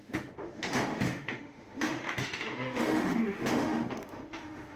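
Table football being played fast: a rapid, irregular run of sharp knocks and clacks as the ball, the plastic players and the steel rods strike and slide in the table.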